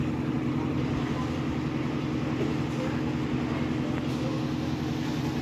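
Small tilting-drum concrete mixer running steadily, its motor giving an even, unbroken hum as the drum turns.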